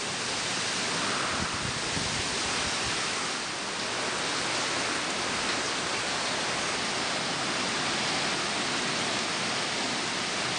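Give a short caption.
Hurricane Sandy's heavy rain pouring steadily onto dense trees and foliage, a constant rushing hiss.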